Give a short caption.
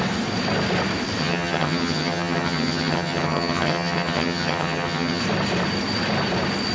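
Container freight wagons rolling past with a continuous rumble and a thin, steady high wheel squeal.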